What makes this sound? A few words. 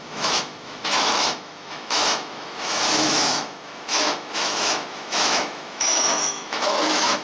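trowel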